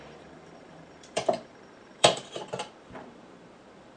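Small glass jar being handled at a kitchen scale: a few light clinks and taps. A double click comes about one and a half seconds in, the sharpest one a little past two seconds, and a few fainter taps follow.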